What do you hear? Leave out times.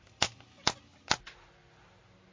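Sharp knocks and clicks of plywood parts and metal hardware being handled and set in place on a crosscut sled jig with an aluminium T-track.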